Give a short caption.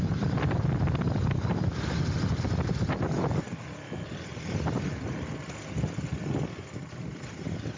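Hero Xpulse 200 4V single-cylinder motorcycle being ridden, with its engine and wind buffeting on the microphone in a steady low rumble.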